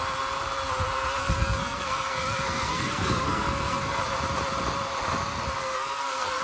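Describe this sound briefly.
80-volt battery electric chainsaw running with a steady motor whine as it cuts into a rotten log, with a heavier rumble while the chain bites the wood.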